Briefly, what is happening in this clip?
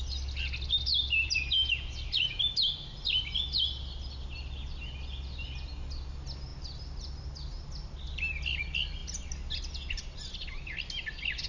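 Birdsong.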